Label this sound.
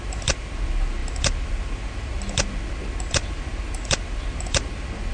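computer mouse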